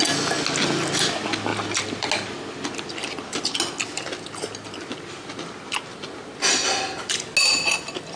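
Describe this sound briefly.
Eating utensils clinking and scraping against a bowl as noodles are stirred and eaten: scattered clicks throughout.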